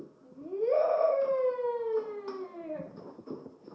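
A long howl, about two and a half seconds, that rises quickly and then slides slowly down in pitch.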